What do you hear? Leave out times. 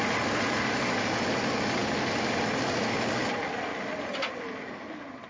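Clausing metal lathe running steadily with the spindle in reverse during a single-point threading cut.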